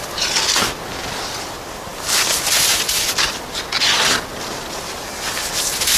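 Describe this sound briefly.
Snow shovel digging into packed snow: short crunching scrapes at irregular intervals as snow is scooped and thrown.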